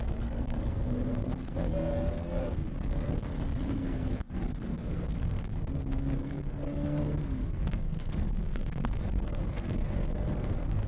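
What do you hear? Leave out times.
Bajaj Pulsar NS200 single-cylinder motorcycle engine running at road speed, its note sinking and rising several times with the throttle, under heavy wind rumble on the helmet-camera microphone.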